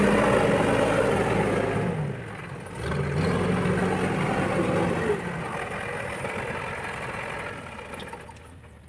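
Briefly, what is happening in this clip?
Diesel engines of a tractor and a backhoe loader running under load, the engine speed dropping and picking up again a few times.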